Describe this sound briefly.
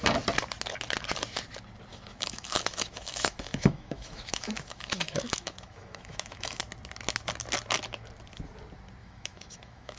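Foil trading-card pack wrapper crinkling and crackling in short spells as it is handled and cut open with scissors.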